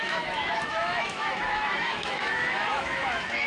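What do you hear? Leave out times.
Many overlapping voices of softball players and onlookers talking and calling out at once, with no single clear speaker.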